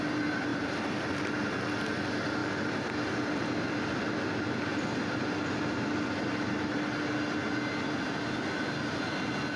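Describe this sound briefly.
Circular multi-deck vibratory screen grading plastic granules by size, running with other recycling-plant machinery: a steady mechanical hum carrying a low tone and a higher tone.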